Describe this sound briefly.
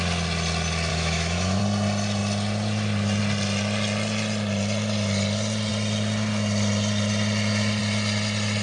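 Rayco tracked forestry mulcher's diesel engine and mulching head running hard and steadily.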